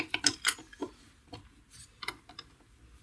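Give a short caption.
Hand-work on a steel bench mount for an angle grinder: scattered metallic clicks, clinks and knocks with scraping and rubbing as the grinder is set into the clamp and the bolts are worked. The grinder is not running.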